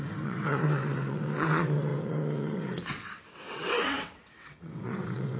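Domestic cat growling low and steadily with a chew stick held in its mouth, pausing for breath about two-thirds of the way through before growling again.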